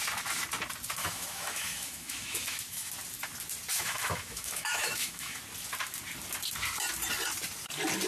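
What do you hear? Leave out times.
Metal pots, vessels and utensils clinking and clattering on and off, in scattered sharp knocks.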